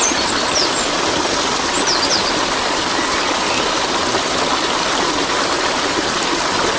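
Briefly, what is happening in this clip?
Steady rushing of running water, like a stream.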